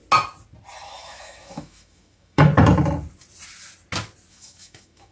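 Chef's knife cutting through a stack of flour tortillas on a bamboo cutting board: a sharp tap of the blade on the board, then a short scraping slice. About two and a half seconds in comes a louder thump on the board as the cut wraps are handled, and a lighter tap a little later.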